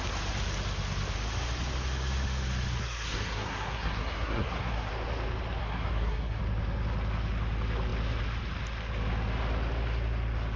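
Volvo XC90 driving through a water-filled muddy rut, heard from a camera mounted low beside the front wheel: the tyre churns and splashes through water and mud over a constant low rumble, with wind buffeting the microphone.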